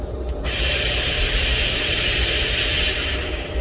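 Smoke machine firing a burst of fog: a loud hiss that starts suddenly about half a second in, holds for nearly three seconds and then tails off.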